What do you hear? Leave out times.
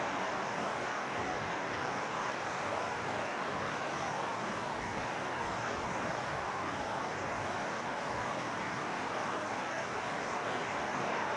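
Water rushing steadily over a small concrete dam spillway and down a rocky rapids, an even hiss.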